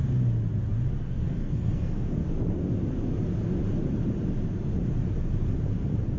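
Steady low rumble of wind buffeting the microphone of a GoPro mounted outside on a pickup truck's windshield, with the truck moving slowly underneath.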